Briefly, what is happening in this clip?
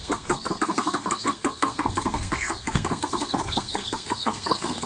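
Hundreds of young chicks peeping together in a brooder.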